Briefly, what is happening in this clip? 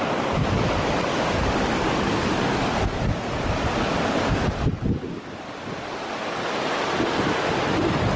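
Rushing water of a waterfall and shallow river rapids, a steady noise, with wind buffeting the microphone in low gusts several times.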